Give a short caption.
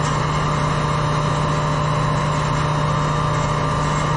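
Steady engine-room machinery drone aboard a ship, with a strong constant low hum and no change in pitch or level.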